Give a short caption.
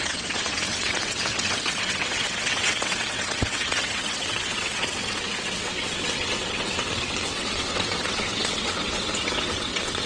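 Cornstarch-coated chicken pieces shallow-frying in hot oil in a nonstick pan.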